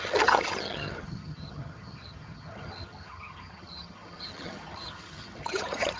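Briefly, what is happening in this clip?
Several irregular splashes at the water's surface from a hooked fish being played in close to the bank.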